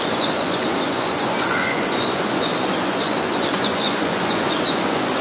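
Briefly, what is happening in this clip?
Evening insect chorus.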